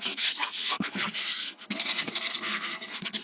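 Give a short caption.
Pen stylus scratching across a drawing tablet's surface in quick, repeated shading strokes, with a few short pauses between runs.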